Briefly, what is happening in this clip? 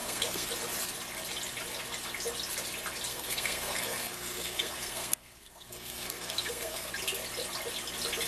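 Aquarium water running and bubbling steadily, with a fine crackle of small splashes and bubbles.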